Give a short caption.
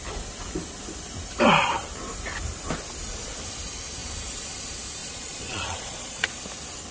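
Steady hiss from the overheated skid steer's engine as leaked fluid steams and smokes off the hot motor: it is overheating and leaking, possibly from a cracked line.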